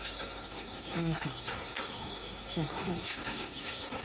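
Crickets chirring steadily in a high, even band, with a few brief human vocal sounds and several light clicks or scuffs.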